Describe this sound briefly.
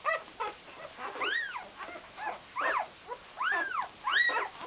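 Newborn golden retriever puppies squealing and whimpering.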